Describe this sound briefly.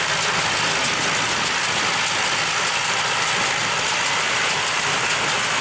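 Tractor engine running steadily while driving a small square baler, with the baler's rapid mechanical clatter as it picks up and presses rice straw.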